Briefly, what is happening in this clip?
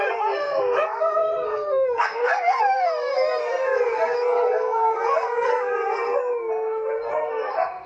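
Several huskies howling together, long wavering howls overlapping in a chorus.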